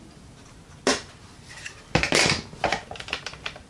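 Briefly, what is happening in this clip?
Pneumatic brad nailer driving 1¼-inch galvanized brads into cedar picket boards.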